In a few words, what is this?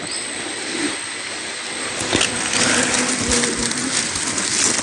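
honeybee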